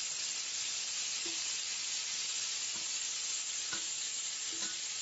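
Seasoned chicken pieces sizzling in hot olive oil in a pot as they start to brown, a steady loud hiss, with a few light knocks in the second half.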